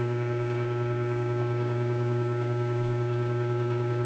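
Steady low electrical hum with several fainter, higher steady tones over it.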